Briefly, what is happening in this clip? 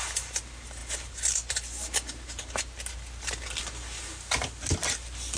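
Trading cards being handled and slipped into plastic penny sleeves and rigid top loaders: scattered small clicks, taps and short plastic rustles at irregular intervals, over a low steady hum.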